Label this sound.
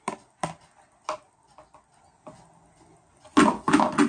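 frisbee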